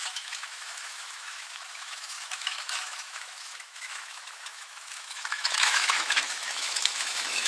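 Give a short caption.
Aa lava flow advancing.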